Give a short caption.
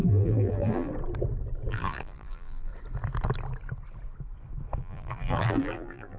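Water gurgling and rushing as heard underwater.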